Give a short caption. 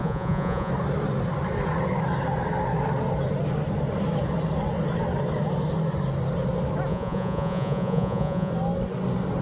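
2-litre National Saloon stock cars racing, several engines running at once, with the revs rising and falling as the cars lap.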